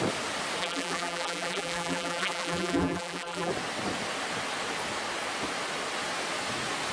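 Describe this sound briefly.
Atlantic surf breaking on a sandy beach, a steady rushing wash, with wind buffeting the microphone in a few short gusts.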